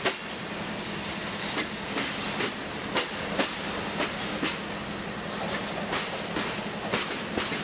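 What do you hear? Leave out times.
Railroad cars rolling past, their wheels clacking over rail joints in a steady run of sharp clicks over a continuous rolling rumble.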